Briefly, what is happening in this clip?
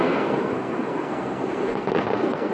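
Aerial firework shells bursting.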